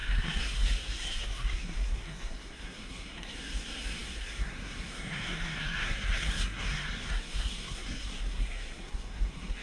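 Snowboard sliding over snow, a hiss that swells near the start and again about six seconds in, over wind rumbling on the helmet camera's microphone.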